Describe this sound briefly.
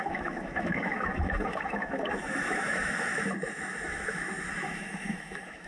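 Underwater sound on a scuba dive: a steady crackling wash of water noise.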